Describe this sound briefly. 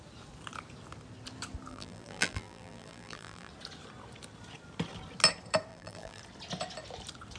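Spoon and fork clicking and scraping against a plate during a meal, in scattered separate knocks, a few of them louder.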